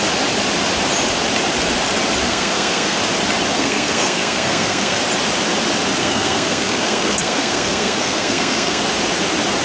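Steady rushing of a forest stream, with a single sharp click about seven seconds in.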